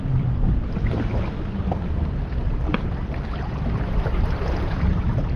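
Small waves lapping and splashing among shoreline rocks in shallow seawater, a steady wash with many small crackles, with wind rumbling on the microphone.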